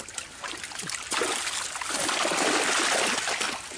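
Water splashing and crackling in a drawn-in fishing net crowded with live small fish thrashing in the shallows, as hands work through the catch. The splashing is busiest a little past the middle.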